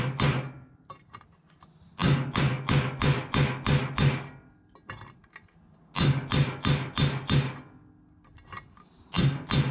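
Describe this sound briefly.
Hammer tapping a metal driver to seat the new water pump bearing into a Yamaha YFZ450R's aluminium side-case cover. Light clicks of handling parts come first.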